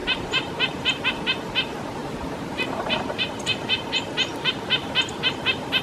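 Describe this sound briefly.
Male red-breasted nuthatch calling to the female.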